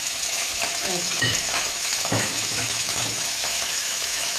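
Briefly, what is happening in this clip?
Boiled octopus sizzling steadily in a frying pan of hot oil and browning garlic, starting as it goes into the pan.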